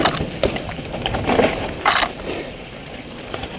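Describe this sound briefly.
Mountain bike rolling down a rocky dirt trail.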